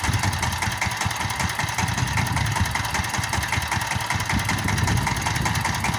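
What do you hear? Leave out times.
Single-cylinder diesel engine of a two-wheel power tiller running steadily with an even chugging.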